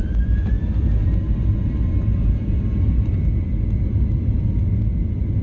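Boeing 737-800's CFM56 turbofan engines spooling up to takeoff thrust, heard from a cabin seat by the wing: a rising fan whine that levels off into a steady high whine about a second in, over a heavy rumble.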